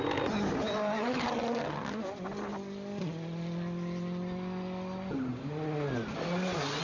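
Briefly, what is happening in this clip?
Several rally cars passing one after another on a gravel stage, their engines revving hard, the pitch rising and falling with throttle and gear changes.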